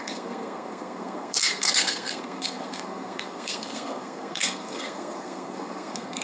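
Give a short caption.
Parts of a small plastic Tobot transforming toy car clicking and snapping as it is folded by hand.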